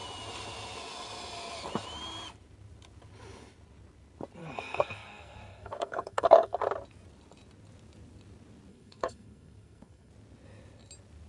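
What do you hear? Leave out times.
Power drill running in short bursts.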